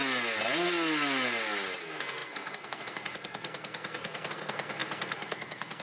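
Two-stroke CPI Supermoto engine fitted with an 80cc Polini cylinder kit and Yasuni R2 exhaust, blipped twice, the second rev about a second in. It then drops back to a pulsing idle and stops near the end.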